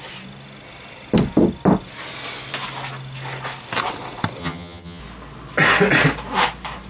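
Wooden speaker cabinet set down on a wooden workbench: three quick knocks about one and a half seconds in. A second, denser cluster of knocks and handling noise follows around five and a half seconds in.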